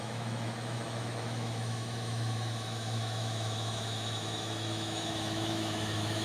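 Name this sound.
truck engine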